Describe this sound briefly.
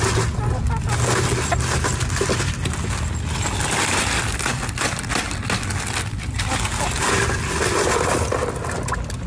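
Hens clucking close by.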